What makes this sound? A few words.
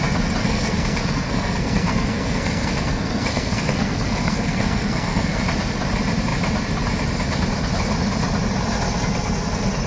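train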